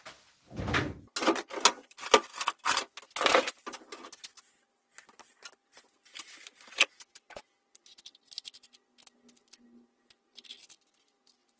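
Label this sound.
drill bit sharpener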